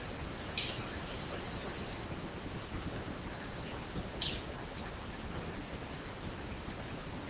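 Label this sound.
clicks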